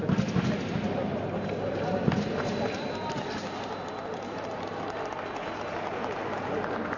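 Fencing hall ambience: a steady murmur of voices with scattered footsteps and sharp clicks, with louder knocks about half a second and two seconds in.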